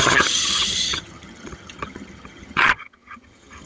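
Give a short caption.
Scuba diver breathing through a regulator underwater.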